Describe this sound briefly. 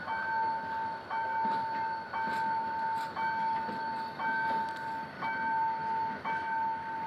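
GM GT-22CW diesel locomotive hauling a passenger train as it pulls away.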